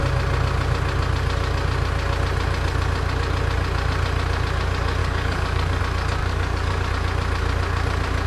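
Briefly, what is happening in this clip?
Tractor diesel engine running steadily at idle.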